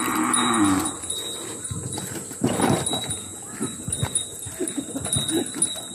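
A cow pulling a wooden cart gives a short low call that falls in pitch during the first second. About three seconds in comes a single sharp knock, followed by light, irregular clatter of hooves and cart on the road.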